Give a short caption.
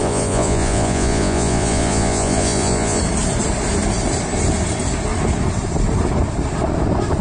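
Freight train of covered hopper cars rolling past at close range, the wheels clattering over the rail joints in a steady run of clicks.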